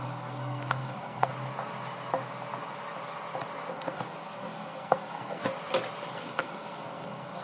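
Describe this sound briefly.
Irregular small clicks and taps of hand tools and parts on a OnePlus 8 smartphone being repaired, with a couple of brief scraping sounds, over a steady faint hum.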